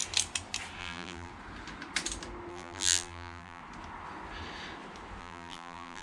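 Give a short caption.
Small metallic clicks and light taps of a bolt and hand tools as a cam chain tensioner mounting bolt is fitted by hand into the engine.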